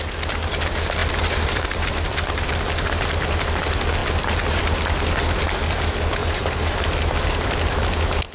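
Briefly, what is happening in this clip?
Outdoor street ambience dominated by a steady low rumble of wind on the microphone, with a few faint distant voices.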